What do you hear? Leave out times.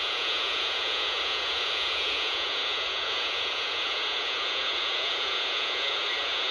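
Steady FM static hiss from a handheld scanner's speaker tuned to 26.995 MHz, with no voice on the channel.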